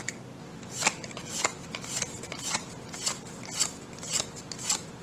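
Magic: The Gathering cards being flipped through one at a time by hand, each card-stock card sliding and flicking to the front of the stack with a short, soft snap about twice a second, beginning about a second in.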